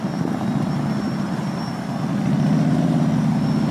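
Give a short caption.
Motorcycle engines running at low speed, swelling and fading as the bikes move.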